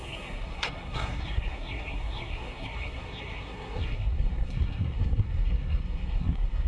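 Outdoor ambience: an uneven low rumble that grows louder about three and a half seconds in, under a bird chirping in quick, repeated falling notes through the first half. A single sharp click comes about half a second in.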